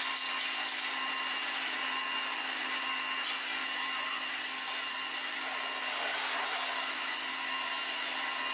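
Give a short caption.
AitalMac WJ5 5-axis waterjet cutting a stone slab.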